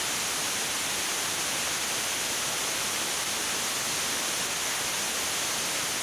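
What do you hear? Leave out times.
Steady rushing slipstream hiss of air streaming past a wing-mounted camera at flight speed, even and unbroken, with no clear engine tone.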